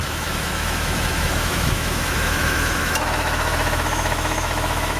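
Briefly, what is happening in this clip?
A 2012 Chevrolet Camaro SS's 6.2-litre V8 idling steadily, heard close up with the hood open.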